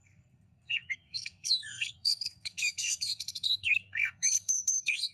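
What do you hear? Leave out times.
Oriental magpie-robin singing vigorously: a fast, varied stream of whistled notes and chattering phrases.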